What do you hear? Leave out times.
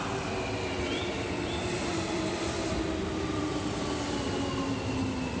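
Electric commuter train pulling into a station platform and slowing, its motor whine falling steadily in pitch under braking, over the rumble of wheels on rails.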